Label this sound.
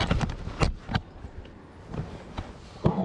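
fish handling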